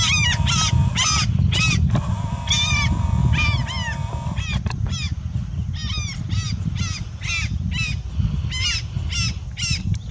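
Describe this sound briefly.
Coscoroba swans calling.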